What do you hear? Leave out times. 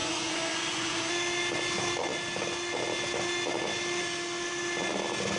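Electric hand mixer running on high speed, its twin beaters whisking egg whites in a plastic bowl toward stiff peaks.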